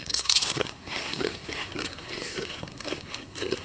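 Several people biting into potato crisps at the same moment and chewing them close to the microphones. A burst of crisp crunches comes at the first bite, then steady chewing crunches about three or four a second.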